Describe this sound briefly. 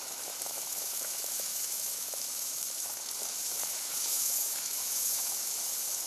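Poori deep-frying in hot oil in an iron karahi: a steady sizzling crackle of the bubbling oil.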